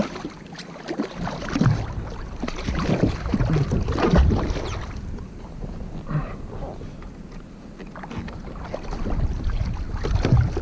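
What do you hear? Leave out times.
Water splashing and sloshing against a kayak hull as a hooked wahoo thrashes alongside, with scattered sharp knocks.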